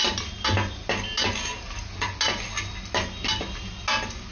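Spatula scraping and knocking on the bottom of a pressure cooker while stirring chopped cashews, almonds and pistachios frying in ghee, with irregular clicks two or three times a second over a faint sizzle.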